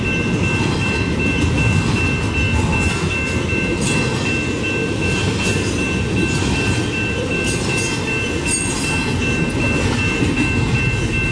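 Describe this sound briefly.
Double-stack intermodal freight train's loaded well cars rolling past at close range: a steady low rumble of wheels on rail with scattered clacks, and a thin steady high-pitched whine over it.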